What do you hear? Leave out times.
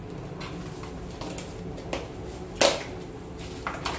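A person chewing a crispy fried chicken burger close to the microphone.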